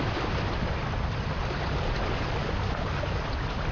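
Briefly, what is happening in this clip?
Small sea waves washing and lapping over shoreline rocks, with scattered little splashes and trickles. Under them runs a steady low rumble of wind on the microphone.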